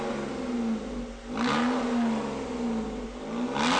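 Datsun redi-GO's 800 cc three-cylinder engine revved three times through an AZ Performance valvetronic exhaust, with its valve open and the centre filter removed, so a straight pipe runs from the header to the muffler. Each rev rises in pitch and then falls back toward idle.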